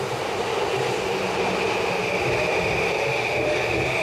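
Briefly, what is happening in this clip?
JR East E235 series Yamanote Line train pulling out of the platform: its electric traction motors whine, rising in pitch as it accelerates.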